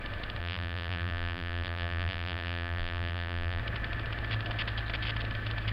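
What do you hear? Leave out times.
Vintage Honda XL single-cylinder four-stroke dirt bike engine running at a steady pace while the bike is ridden. Many small clicks and rattles sit over the engine sound.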